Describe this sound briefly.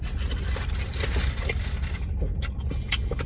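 A person chewing a mouthful of Polish sausage sandwich, with a scatter of small wet mouth clicks over a low steady hum.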